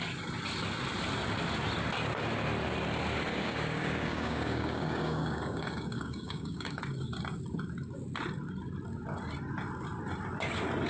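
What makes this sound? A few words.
wok spatula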